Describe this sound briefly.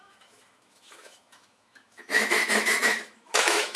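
Metal clatter and scraping as a steel bolt is handled and clamped in a bench vise.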